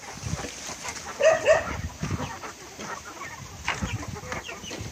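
Chickens clucking, with two short loud calls close together about one and a half seconds in.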